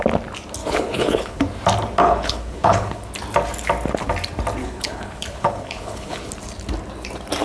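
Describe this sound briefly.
Two people eating watery soaked rice (panta bhat) by hand from steel plates: chewing and mouth sounds, with wet squelching of fingers in the rice water and scattered short clicks.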